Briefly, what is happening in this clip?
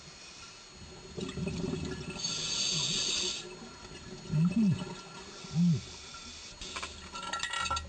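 Underwater scuba breathing: exhaled bubbles from a diver's regulator rush past in bursts.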